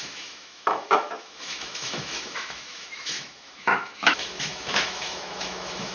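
Ceramic dishes and a wooden cutting board being set down on a kitchen countertop: a few light clinks and knocks, the loudest pair about three and a half seconds in.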